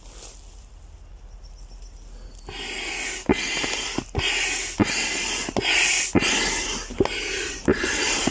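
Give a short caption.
Hand pump pushing air through a hose into a large inflatable duck.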